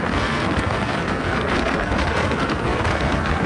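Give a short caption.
Wind rushing and buffeting over a phone's microphone held out of the window of a moving car: a loud, steady roar of air with road noise under it.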